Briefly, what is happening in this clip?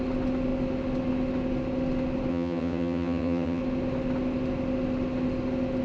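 Farm tractor engine running at a steady speed under way, heard from inside the closed cab: a constant drone with a strong unchanging hum.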